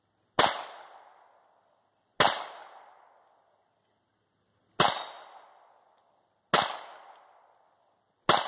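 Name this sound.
pistol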